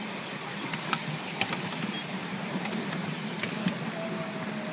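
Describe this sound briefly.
Miniature railway train running, heard from a riding carriage: a steady low rumble of wheels on the track, with scattered clicks and knocks.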